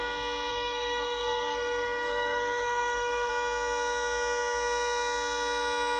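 Locomotive horn sounding one long, steady blast at a constant pitch, cutting off sharply near the end.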